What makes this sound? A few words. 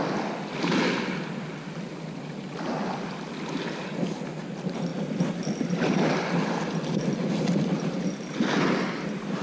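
waves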